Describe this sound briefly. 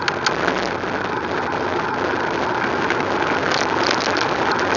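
Steady rolling noise of a bicycle ride on tarmac, picked up by a bike-mounted camera: tyre hum and wind on the microphone, with a few sharp clicks along the way.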